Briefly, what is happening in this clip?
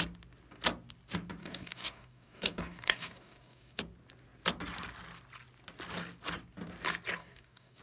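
Hands kneading, pressing and stretching a large blob of glossy blue glitter slime: dense, irregular wet clicks and pops.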